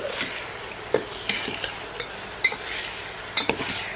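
A slotted steel spoon scraping and clinking irregularly against a stainless steel pot as diced potatoes frying in oil are stirred, with a faint sizzle beneath.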